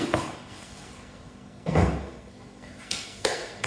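Light knocks and clatters of kitchen items being handled, with one dull thump about two seconds in.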